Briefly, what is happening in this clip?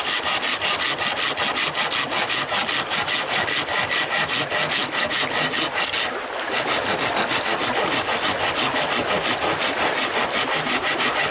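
Hand saw cutting through wood in quick, even back-and-forth strokes.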